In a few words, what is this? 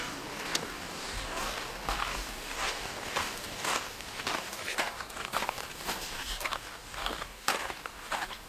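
footsteps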